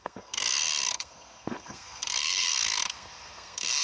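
Big-game conventional fishing reel ratcheting in three loud bursts of about a second each, with short gaps between them. Its clicker and drag buzz as the spool turns under the strain of a big shark on the line.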